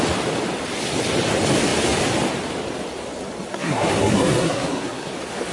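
Ocean surf, waves washing in and drawing back, swelling three times.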